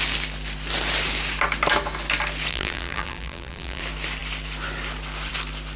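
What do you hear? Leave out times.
A wad of paper tissue rubbing and crinkling against a rimless eyeglass lens, wiping off glue residue, in uneven scratchy bursts with a few sharp clicks. A steady low hum runs underneath.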